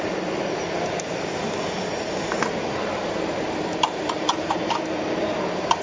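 Radio-controlled scale model Cat 374 excavator running, with a steady hum from its drive and hydraulics, and a run of short sharp clicks in the second half as it moves.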